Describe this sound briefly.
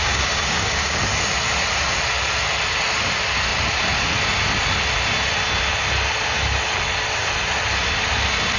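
Repeated hand scraping and rubbing strokes, as in sanding or brushing rust off metal.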